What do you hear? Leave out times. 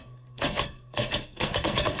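1925 AEG Mignon 4 index typewriter being speed-typed.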